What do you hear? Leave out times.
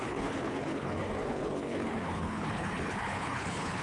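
Road traffic going by.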